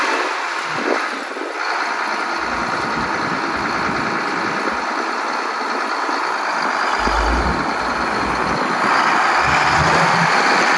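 Allis-Chalmers 7050 tractor's turbocharged six-cylinder diesel engine running steadily as the tractor drives, growing louder near the end as it comes closer.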